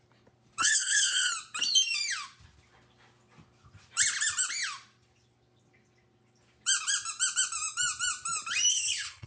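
Squeaky orange spiky rubber dog ball squeezed by hand: five high, wobbling squeaks in three bunches, two near the start, one in the middle and two long ones near the end.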